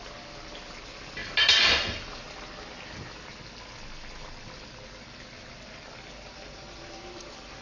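Chicken and tomato gravy simmering in an aluminium karahi, a steady bubbling. About one and a half seconds in comes one loud, short clatter that dies away within half a second.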